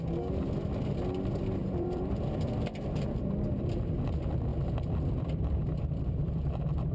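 Peugeot 16-valve rally car's four-cylinder engine at high revs on a gravel stage, with a short dip in level about three seconds in before it pulls hard again. Loose stones tick against the car.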